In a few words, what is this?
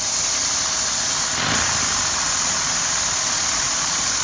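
vacuum cleaner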